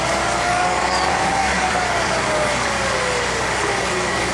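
Car engine revving as a slalom car accelerates through the cones. The engine note rises for about a second and a half, then falls steadily as the car pulls away.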